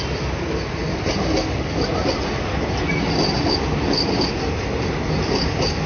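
Indian Railways passenger coaches rolling past at close range: a steady rumble of wheels on rail, with repeated sharp clicks scattered through it.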